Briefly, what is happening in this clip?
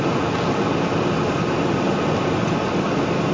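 Steady driving noise inside an old pickup truck's cab while cruising: engine and road noise.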